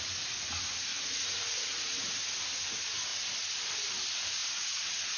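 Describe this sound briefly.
Compressed-air gravity-feed spray gun hissing steadily as it sprays paint.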